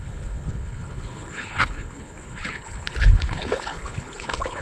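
A hooked smallmouth bass splashing as it breaks the surface and leaps from the water beside a kayak, the loudest splash a little past three seconds in. A few sharp clicks come before and after it, over a low rumble.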